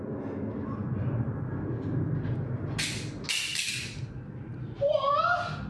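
A kick to knock the lens cap off a camera: two short loud rushes of noise, about half a second apart, a little past halfway, over a low steady room noise. A man's voice calls out near the end.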